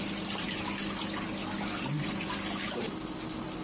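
Flattened patty of ground-meat stuffing sizzling and crackling in hot oil in a nonstick frying pan. About three seconds in there is a brief knock as a perforated metal splatter screen is set on the pan.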